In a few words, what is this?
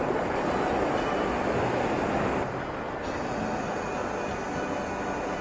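river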